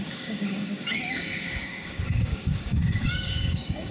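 A wild bird calls twice, high and with several overtones, about a second in and again near the end. Low, uneven rumbles on the microphone, like wind gusts, are the loudest sound in the second half.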